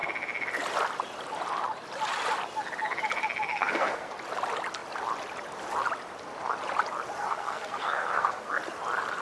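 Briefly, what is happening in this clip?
A chorus of frogs croaking, many overlapping repeated calls.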